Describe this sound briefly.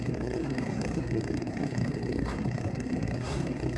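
Riding rice transplanter's engine running steadily as the machine plants seedlings.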